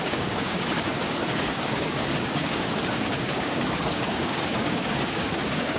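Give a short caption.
Waterfall and rock cascades: water falling and spilling over boulders, a steady, even noise without pause.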